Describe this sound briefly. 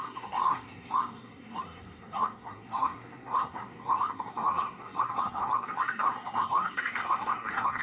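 White-breasted waterhen (ruak-ruak) calling.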